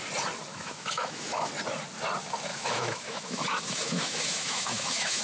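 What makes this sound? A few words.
dog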